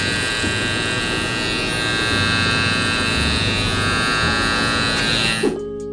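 Cordless hair clipper with a guard buzzing steadily as it is run down through a thick beard, the blades chattering through the hair. The cutting sound drops away near the end.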